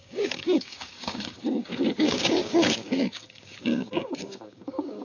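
Domestic pigeon on its nest of eggs making low cooing calls in repeated short phrases, with two sharp knocks about two seconds in.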